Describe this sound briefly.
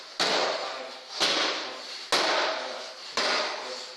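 Boxing gloves smacking into focus mitts held by a trainer.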